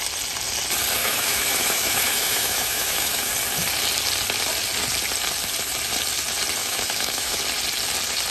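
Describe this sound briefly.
Battered alligator meat frying in hot oil in a cast iron skillet, a steady sizzle.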